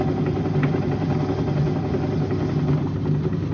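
Myford ML7 metal lathe running steadily with a small phosphor bronze bush turning in the chuck, a continuous mechanical hum with a few faint clicks. A faint, thin high whine stops about three seconds in.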